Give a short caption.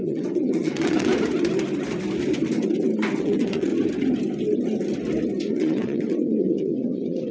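A flock of domestic fighter pigeons cooing continuously, many low coos overlapping without a break.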